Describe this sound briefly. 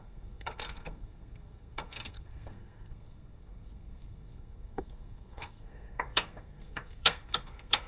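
Hand ratchet on a socket extension clicking, with metal tools and parts clinking, in irregular bunches with short pauses, as the upper mount of a new Bilstein shock absorber is tightened.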